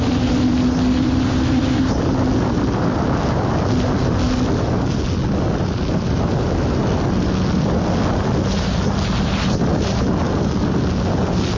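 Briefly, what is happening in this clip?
Wind rushing over a GoPro mounted under an E-flite Carbon Cub S2 RC plane in flight.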